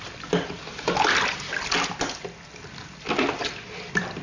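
A stick stirring a sloppy mash of cornmeal, sugar and hot water in a plastic cooler, sloshing and splashing in irregular strokes to dissolve the sugar.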